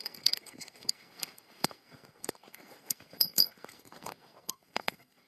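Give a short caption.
Deactivated .303 rounds being worked out of a Lee-Enfield stripper clip by hand.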